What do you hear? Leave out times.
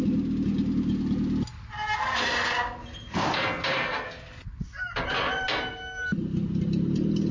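The 1979 Chevrolet LUV 4x4's four-cylinder engine running steadily at low speed as the brakeless truck creeps along in four-low.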